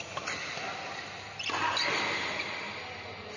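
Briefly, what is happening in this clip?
Badminton doubles rally in a large sports hall: sharp racket hits on the shuttlecock and players' footwork on the court floor.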